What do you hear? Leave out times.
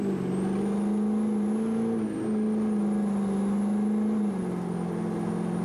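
6.6L Duramax LBZ V8 turbodiesel in a 2007 Chevy 3500 under hard acceleration, heard from inside the cab.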